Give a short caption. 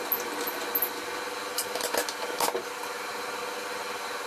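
Scattered metal clinks and clicks as the parts of a stacked dado set (blades, chippers, washers) are handled and fitted onto the arbor of a Jet JWTS-10 table saw, with wooden knocks as the walnut insert is set into the steel table.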